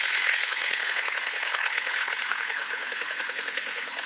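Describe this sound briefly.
111cc, 6.5 hp chainsaw engine driving a homemade cable winch, running at high revs as it pulls its cable.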